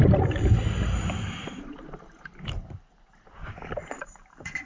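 Scuba regulator underwater: a loud rush of exhaled bubbles that fades away over about two seconds, followed by a quieter second burst of bubbling and a few small clicks.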